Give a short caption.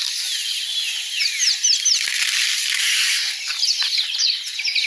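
Dense chorus of many small birds chirping and twittering without pause, short quick high notes overlapping one another.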